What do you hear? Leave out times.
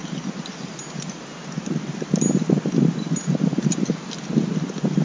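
Wind buffeting the microphone in an uneven low rumble, with scattered light metallic clinks of climbing gear such as carabiners and cams.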